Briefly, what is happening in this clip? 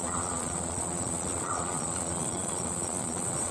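Insects trilling steadily on one high pitch, with faint short bird chirps scattered through.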